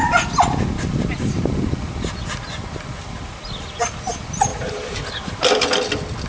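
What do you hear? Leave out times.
A dog barking in several volleys of short, quick barks spread through the clip.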